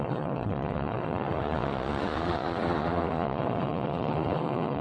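Wind rushing over the microphone on a moving motorcycle, with the motorcycle's engine and road noise beneath; steady, growing a little louder about three seconds in.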